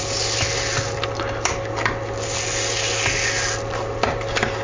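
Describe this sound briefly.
A worn CCTREE adhesive build-surface sheet being peeled by hand off a glass mirror bed, the glue letting go in several stretches of crackling, rasping noise with small sharp clicks. A steady low hum runs underneath.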